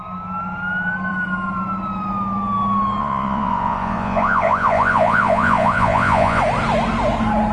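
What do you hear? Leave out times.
Fire engine sirens on an emergency run.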